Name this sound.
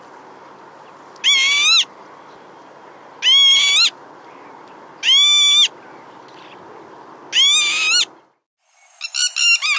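lapwing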